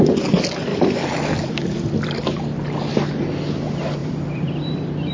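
Magnet-fishing rope being handled from a small boat: a few sharp knocks and rope noises in the first second or so, then a steady low hum with faint water and wind sounds while the magnet sinks.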